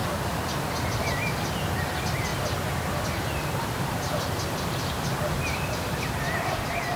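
Outdoor ambience: a steady low background rumble and hiss, with birds chirping and calling through it in short, repeated high notes and occasional wavering calls.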